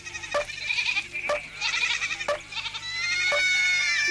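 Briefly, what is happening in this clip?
A herd of goats and sheep bleating, many calls overlapping.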